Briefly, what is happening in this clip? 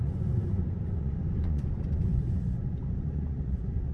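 Engine drone and road noise of a vehicle driving along a road: a steady low hum whose pitch shifts a few times with speed.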